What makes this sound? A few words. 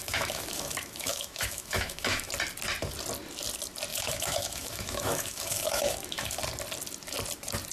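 salt grinder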